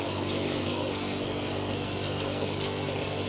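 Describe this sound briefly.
Tractor engine running at a steady speed, driving a drum thresher that whirs and rattles as canola stalks are fed through it to separate the seed. A few sharp clicks.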